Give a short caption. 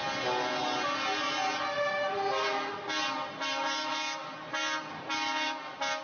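Truck horns honking from a passing convoy.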